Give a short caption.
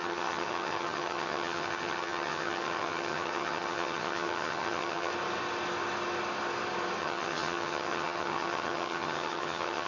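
Metal lathe running while a high-speed-steel parting tool cuts into a spinning steel bar.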